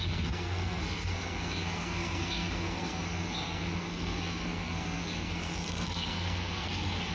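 Small birds chirping in short calls about once a second over a steady low mechanical hum.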